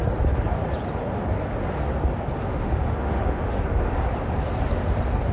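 Outdoor ambience: a steady low rumble and hiss with faint, scattered high chirps.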